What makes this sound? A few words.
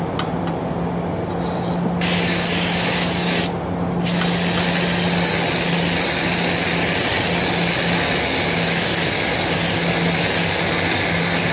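hiss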